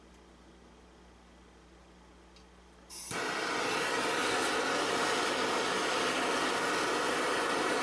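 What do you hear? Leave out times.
Hand-held gas torch flame hissing in three spells, heating a gun barrel and tenon so the soft solder flows into the joint, with quieter pauses between while wire solder is fed in.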